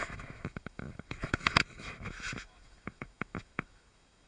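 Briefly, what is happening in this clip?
Camera handling noise.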